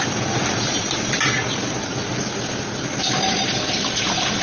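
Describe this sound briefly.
A metal spoon stirring and lifting thin, runny batter in a stainless steel bowl. It starts with a few scattered taps of the spoon on the bowl.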